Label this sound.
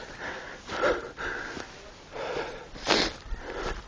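breathing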